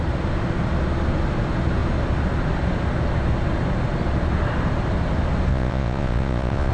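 Large ship's engines running, a steady low rumble and hum.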